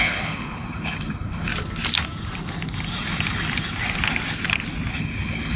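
Baitcasting reel spool whirring down at the end of a cast, falling in pitch and fading out within the first half-second. A single sharp click follows a little over one and a half seconds in, as the reel is engaged. After that there is only a faint outdoor background with a few small ticks.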